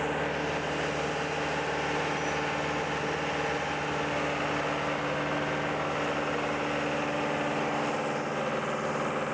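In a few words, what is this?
diesel engine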